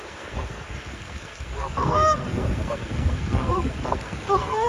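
A pair of Canada geese honking: a few short calls about two seconds in, and a run of honks near the end, over a low rumble underneath.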